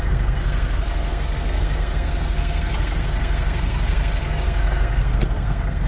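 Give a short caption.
A 2012 Kubota M9540 tractor's four-cylinder turbo diesel engine running, mostly at a steady idle.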